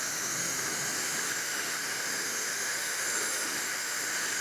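Flex cordless drill driver running steadily, its bit grinding down into a cinder block. The drill is spinning the bit only, with no hammer action.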